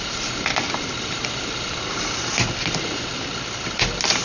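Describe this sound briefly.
Plastic LEGO minifigure parts being handled and pressed together.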